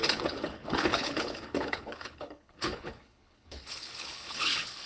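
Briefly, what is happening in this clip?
Kitchen tap running into a stainless steel sink as vegetables are rinsed by hand in a bowl, with water splashing.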